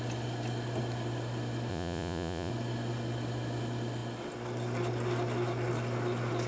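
Metal lathe running with a steady motor hum while a drill bit turning in the spindle bores into the end of a copper spot-welder tong held in the tool post; the cutting noise grows a little louder and rougher over the second half.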